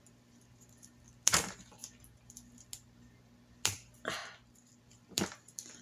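Small craft pieces being handled on a cutting mat: three sharp clicks spaced about a second and a half apart, with a short rustle between the second and third.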